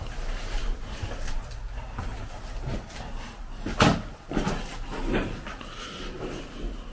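Footsteps, scuffs and small knocks of someone walking through a derelict, debris-strewn building, with one sharp knock about three and a half seconds in.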